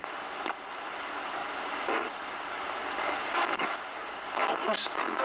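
Hacked RadioShack 20-125 portable radio sweeping stations as a ghost box: steady static hiss with sharp clicks, broken every second or so by brief fragments of broadcast voices.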